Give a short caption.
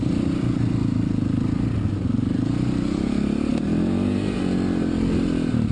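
Dirt bike engine heard close up from the bike itself, its pitch climbing and dropping several times as the throttle opens and closes while riding over rough ground.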